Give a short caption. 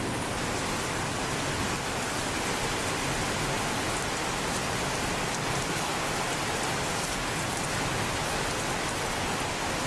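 Heavy rain falling steadily in a thunderstorm.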